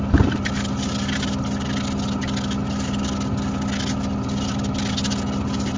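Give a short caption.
Irregular scrubbing, scraping and knocks as the greasy metal parts of a rotary hammer are brushed clean.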